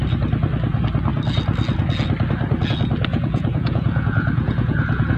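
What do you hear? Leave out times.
An engine running steadily in the background, with a low, even pulsing hum.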